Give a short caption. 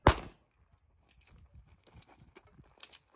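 Rapid handgun fire in strings of several quick shots, with short pauses between strings, as a shooter engages targets during a timed practical shooting stage.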